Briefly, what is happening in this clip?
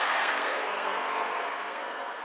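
Road traffic passing on a busy road: cars, a van and a motorcycle going by in turn, the noise swelling and easing as each one passes.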